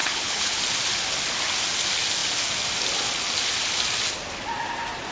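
Streams of water from an overhead fountain falling and splashing into the pool below, a steady rain-like hiss. The falling water cuts off about four seconds in, leaving a duller background.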